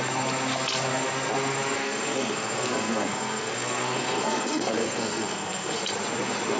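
Insects droning in one steady, high-pitched tone, with a few short sharp clicks, the loudest about half a second in and others around four and a half and five and a half seconds in.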